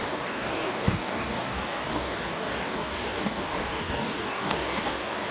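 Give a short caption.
River water running steadily over a shallow, stony bed, a constant rushing hiss. A few short sharp clicks stand out.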